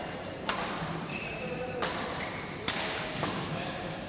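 Badminton shuttlecock struck three times by rackets, sharp cracks about a second apart, each with a short echo in a large sports hall.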